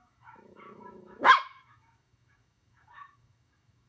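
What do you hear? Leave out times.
Small dog barking at dogs on a television.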